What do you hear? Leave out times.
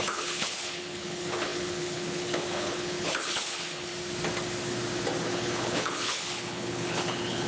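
Pneumatic blind-rivet puller run at about 90 psi, setting aluminium pulled rivets in an aluminium flaperon skin.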